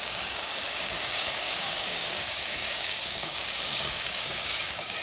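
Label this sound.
rice sizzling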